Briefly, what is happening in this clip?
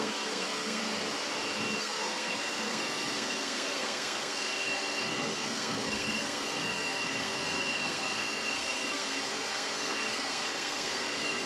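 Kärcher electric pressure washer running steadily, its motor and pump giving a continuous whine over the hiss of the spray.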